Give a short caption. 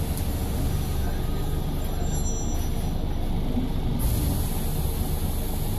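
Single-decker diesel bus running, heard from inside the passenger saloon: a steady engine and road rumble.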